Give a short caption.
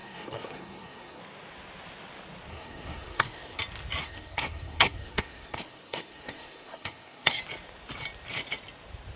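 Small shovel digging into a campfire's hot coals among the ring stones.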